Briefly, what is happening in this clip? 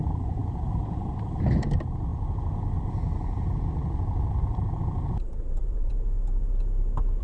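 Road traffic and engine rumble.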